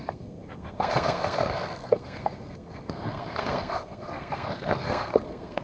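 Clothing rustling and scraping close to the microphone, with scattered light clicks and knocks.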